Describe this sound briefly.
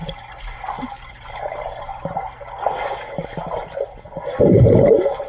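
Swimming-pool water sloshing and gurgling.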